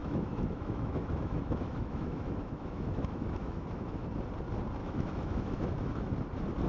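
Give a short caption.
Wind rush on a helmet-mounted camera microphone, with motorcycle engine and road noise, while riding at speed.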